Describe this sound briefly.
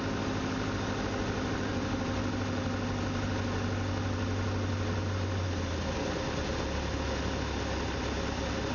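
Cessna 152's Lycoming O-235 four-cylinder engine and propeller droning, heard inside the cockpit.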